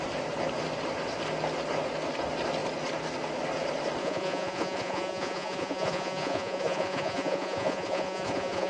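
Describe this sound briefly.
Steady rain falling, a constant hiss scattered with small ticking drips.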